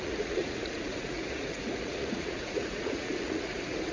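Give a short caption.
Steady rush of flowing river water, even throughout, with a couple of faint ticks.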